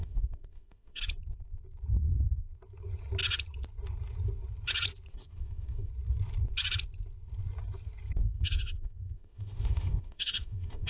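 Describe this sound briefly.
Great tit at the nest with a newly hatched chick.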